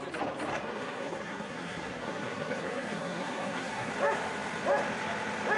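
A dog barking three times, about a second apart, in the second half, over a steady background rumble.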